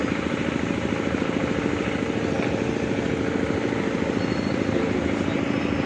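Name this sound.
engine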